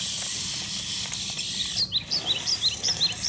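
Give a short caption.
Small electric motors and plastic gearing of a radio-controlled model tractor whirring in stop-start bursts with clicks and rattles as it drives and works its front loader arm.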